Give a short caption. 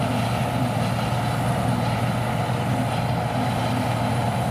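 Deutz-Fahr 5690 HTS combine harvester running steadily while harvesting barley: a constant engine hum under the rushing hiss of the threshing and straw spreading.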